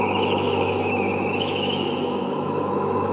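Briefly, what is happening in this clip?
Steady low rumble with a hum in a large gymnasium.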